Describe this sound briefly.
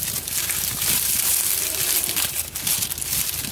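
Paper food wrapper crinkling and rustling as it is unfolded by hand, in irregular, fairly loud bursts of crackle.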